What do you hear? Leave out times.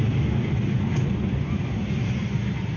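Mahindra Bolero's horn tooting in short blasts over its engine running inside the cabin.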